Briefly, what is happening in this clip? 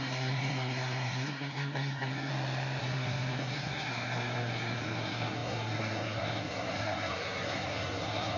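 International Harvester farm tractor's diesel engine running at full throttle while it pulls a weight-transfer sled.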